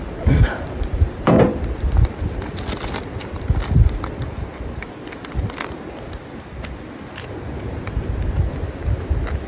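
A ceramic mug set down on a steel wood-stove top with one sharp knock, followed by smaller clicks and light rustling and crinkling as a tea bag is handled.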